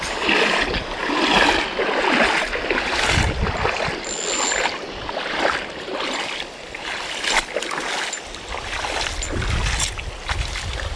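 Running water from a shallow stream, with wind buffeting the microphone in gusts and scattered small clicks and scrapes as a small fish is reeled in on a spinning reel.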